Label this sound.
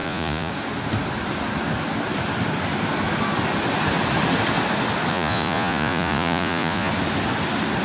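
surf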